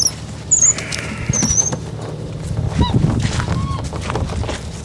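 Capuchin monkeys giving several short, high-pitched squeaks in quick succession.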